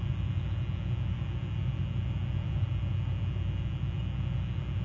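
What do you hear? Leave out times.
Steady low rumble from an outdoor webcam microphone.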